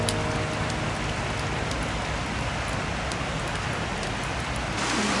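Steady rush of a river's flowing water, turning brighter and a little louder near the end. At the very start a low ringing note sounds and fades out over about a second.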